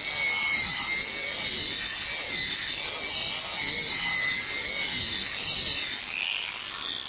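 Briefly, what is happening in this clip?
Small electric rotary sander with a hook-and-loop sanding pad running against a plastic motorcycle headlight lens, a steady high whine with a slightly wavering pitch.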